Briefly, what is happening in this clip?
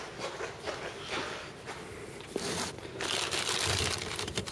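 Plastic packing bags crinkling and cardboard rustling as hands rummage in a cardboard box of parts.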